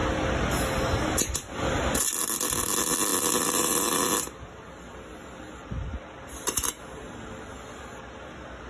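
MIG welding arc crackling steadily for about two seconds as a weld bead is laid, then cutting off; a few short sharp clicks come before and after it.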